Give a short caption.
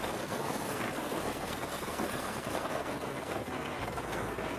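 Light helicopter hovering low, its rotor and turbine running steadily, with heavy wind noise buffeting the microphone.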